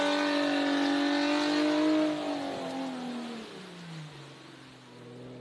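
Jeep Wrangler engine revving hard as its big tires spin through wet sand. About two seconds in, the pitch falls and the sound gets quieter as the Jeep eases off and moves away, ending in a lower hum.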